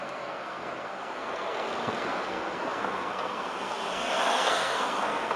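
Road traffic passing: a steady hiss of tyres and engines, with one vehicle swelling past about four and a half seconds in.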